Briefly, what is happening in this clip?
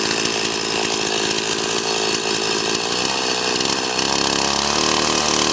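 Stihl chainsaw running.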